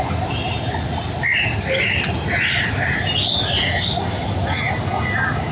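Birds calling in the background: a scatter of short chirps and calls, the loudest about a second and a half to two and a half seconds in, over a faint steady low background noise.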